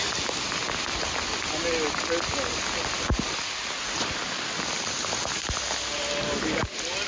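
Rain pattering on a tarp shelter, with irregular drips and taps and a sharp knock about three seconds in.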